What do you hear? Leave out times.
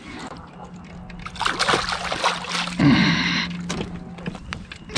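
Water splashing as a hooked fish thrashes at the surface beside a kayak.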